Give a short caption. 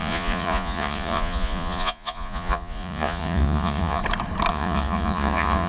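Mountain bike ridden on a paved track, heard through a helmet-mounted action camera.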